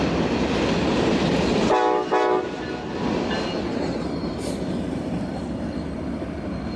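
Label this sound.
train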